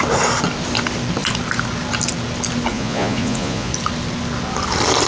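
A person eating shrimp ramen: soft chewing and small wet mouth clicks on the noodles, then a slurp of broth from the container, under a second long, near the end.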